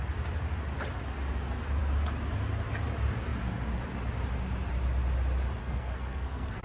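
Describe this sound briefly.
Steady low rumble of nearby road traffic, with a few faint clicks.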